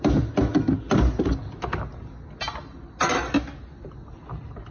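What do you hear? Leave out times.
A glass cup and a stainless steel milk jug being handled and set down on a stone countertop and an espresso machine's metal drip tray.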